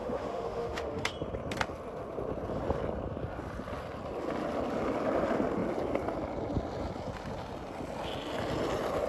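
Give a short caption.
Skateboards rolling on smooth concrete, with grinds and slides along a concrete ledge and a metal flat rail. Sharp clacks of tails popping and boards landing come at irregular intervals.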